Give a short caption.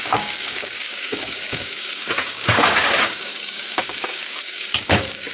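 An egg and chopped vegetables frying hot in butter in a lidded skillet: a steady sizzle with a few louder crackles and pops.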